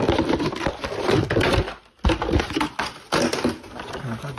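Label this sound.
plastic packaging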